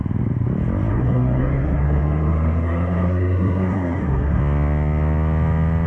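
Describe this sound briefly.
Yamaha sport motorcycle engine, heard from the rider's seat. It revs up again and again in rising sweeps, each falling back at a gear change or as the throttle eases.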